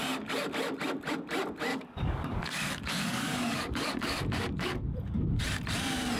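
Cordless drill/driver driving screws into a wooden trim board. It starts with a quick run of short stop-start bursts, then longer runs whose motor whine rises and falls as each screw goes in.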